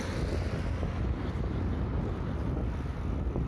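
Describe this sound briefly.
Street traffic noise heard from a moving bicycle.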